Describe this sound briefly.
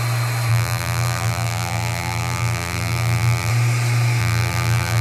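Belt-driven 3D-printed two-stage regenerative supercharger, spun by an electric motor, running steadily at speed.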